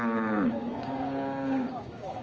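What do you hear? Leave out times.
Cattle mooing.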